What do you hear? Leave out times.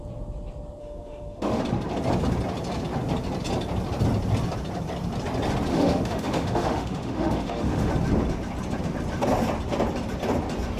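Sawmill machinery running.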